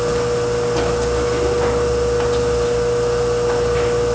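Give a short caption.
Antique Frigidaire refrigerator compressor running with a steady hum, on a fresh test charge of R600 butane refrigerant. A few faint ticks sound here and there.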